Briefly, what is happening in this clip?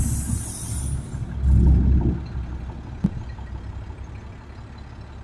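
International DT466 inline-six diesel in a medium-duty rollback truck idling with a steady low hum.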